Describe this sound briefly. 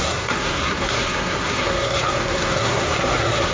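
Kubota B2261 compact tractor's three-cylinder diesel engine running steadily as it drives, with scattered sharp clicks.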